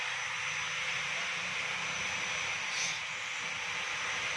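Electric stick arc welding on a steel bracket: the arc gives a steady, even hiss.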